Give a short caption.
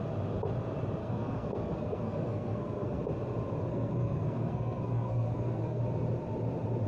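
Inside a Nottingham Express Transit Alstom Citadis tram on the move: a steady low rumble of wheels on rail.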